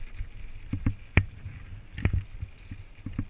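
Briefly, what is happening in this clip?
Specialized Stumpjumper mountain bike descending a rough gravel trail: the tyres roll over loose stone and the bike takes many sharp knocks and rattles from the bumps over a low rumble.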